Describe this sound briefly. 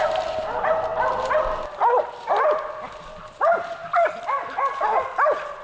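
Several hunting dogs barking in quick, overlapping short barks at a tree where they have treed squirrels.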